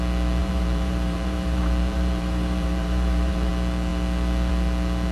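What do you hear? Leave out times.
Steady low electrical hum, a stack of unchanging tones with no other events.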